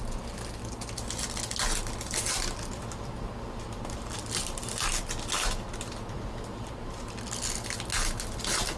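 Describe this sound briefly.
Foil wrappers of Bowman Chrome trading-card packs being torn open and crinkled, in faint, irregular crackles and rips.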